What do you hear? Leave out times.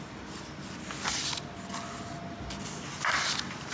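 Paper pages of a booklet being turned and handled: scattered rustles and crackles.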